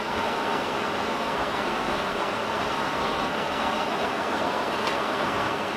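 Steady drone of a ship's engine-room machinery, even and unbroken, with a faint tick about five seconds in.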